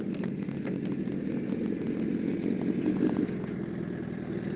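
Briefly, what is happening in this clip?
Motorcycle engine running steadily at low road speed, with a few brief knocks.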